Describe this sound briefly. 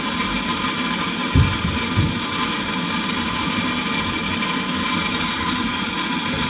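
Handheld gas blowtorch burning with a steady hiss and a faint whistle while it heats soldered copper pipe joints on a thermostatic mixing valve.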